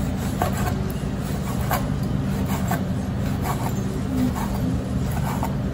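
Chef's knife slicing sausages into rounds on a plastic cutting board: a light tap each time the blade goes through and meets the board, about once a second. A steady low hum runs underneath.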